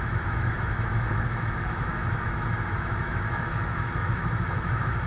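Iveco GCBA 10/32 fire engine's diesel engine running steadily while driving its fire pump, which supplies a hose spraying water; a constant low drone with an even rushing noise on top.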